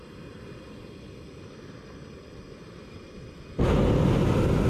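Hot-air balloon's propane burner firing: a loud roar that cuts in suddenly near the end, after a few seconds of faint low noise.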